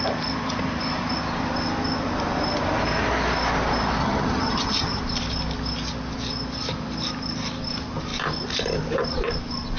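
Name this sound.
cricket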